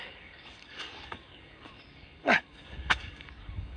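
Movement of a weighted-vest burpee, with a loud short call falling in pitch about two and a half seconds in and a sharp knock half a second later. A low rumble builds near the end.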